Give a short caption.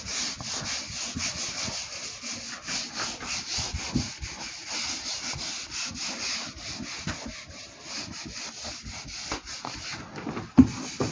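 Handheld whiteboard eraser rubbing back and forth across a whiteboard, wiping off marker writing: a continuous scratchy swishing of quick strokes.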